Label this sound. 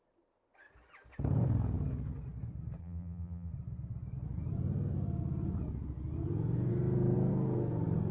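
motorcycle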